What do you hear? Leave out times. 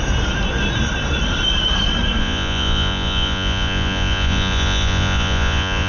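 Outdoor ambience: a steady low rumble with several thin, high whining tones that waver and fade in and out.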